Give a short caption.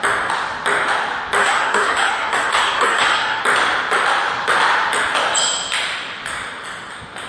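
Table tennis rally.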